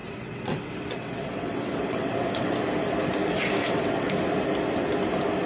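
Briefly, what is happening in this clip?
Handling noise from a car subwoofer amplifier on a workbench.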